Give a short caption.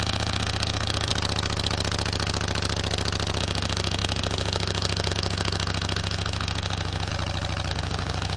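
Engine running steadily with a constant note.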